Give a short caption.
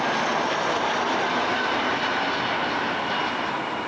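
Airbus A320 jet engines running at approach power as the airliner comes in on final approach.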